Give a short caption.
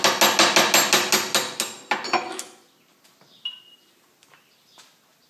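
Hand work on the drill press spindle's tooling.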